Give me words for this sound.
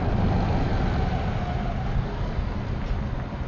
Sound effects > Vehicles
A bus passes by
bus, Passing, bus-stop